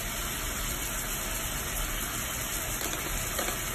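Ground beef frying in a skillet: a steady sizzle, with one short click about three seconds in.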